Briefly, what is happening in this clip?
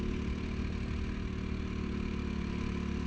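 Go-kart engine running hard, heard from the driver's seat.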